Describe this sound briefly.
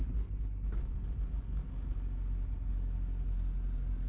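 Steady low rumble of a vehicle driving slowly, heard from inside the cab.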